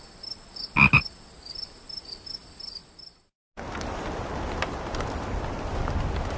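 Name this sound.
frog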